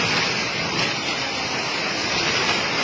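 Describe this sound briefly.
Hailstorm with heavy rain: a dense, loud, even hiss of hail and rain pelting the ground.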